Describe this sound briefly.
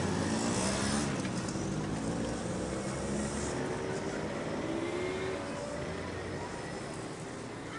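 Motor vehicle engine pulling along the road, its pitch climbing as it accelerates and dropping back at each gear change several times, over steady road noise.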